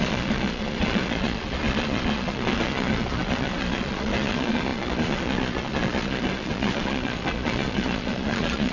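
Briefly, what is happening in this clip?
A VL80S electric locomotive sounds its horn as it comes up and passes.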